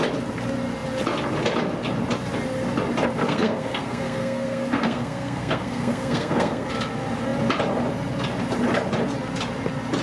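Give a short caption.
CAT long-reach hydraulic excavator running as its boom lifts and swings.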